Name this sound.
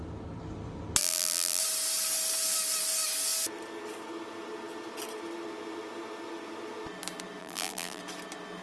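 TIG welder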